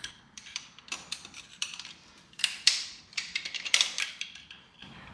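Metal-on-metal clicking and scraping while picking at broken connecting-rod fragments wedged inside an LS2 V8 engine block: a quick run of light ticks, with the loudest scrapes about two and a half and three and a half seconds in.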